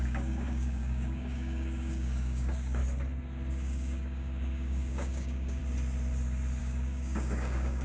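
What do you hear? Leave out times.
Hyundai R55-7A mini excavator's diesel engine running steadily as the arm digs.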